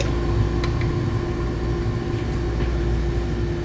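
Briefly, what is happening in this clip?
Water bubbling in a glass mason-jar bong as smoke is drawn through it in one long pull.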